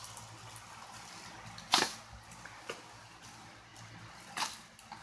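Cardboard firework boxes and plastic-wrapped sparkler packs being handled and set down, a few separate sharp knocks and crinkles with the loudest about two seconds in.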